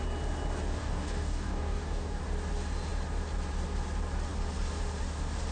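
Ship's diesel engine running under way, a steady low drone with an even throb.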